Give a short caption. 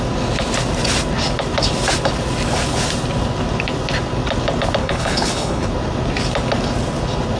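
Steering-wheel menu buttons of a 2022 Honda Passport TrailSport clicking as they are pressed, in single clicks and quick runs of several, scattered throughout over a faint steady hum.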